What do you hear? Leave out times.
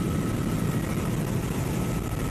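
Helicopter in cruise flight heard from inside the cabin: loud, steady rotor and engine noise, with a constant high whine over it.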